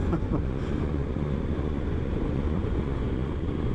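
BMW R1250GS Adventure's boxer-twin engine running at about 50 mph, mixed with wind and road noise in a steady low rumble on the bike-mounted camera's microphone.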